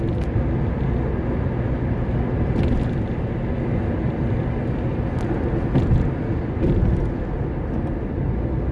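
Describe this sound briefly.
A car driving, heard from inside the cabin: a steady low rumble of engine and tyre noise, with occasional light clicks and knocks.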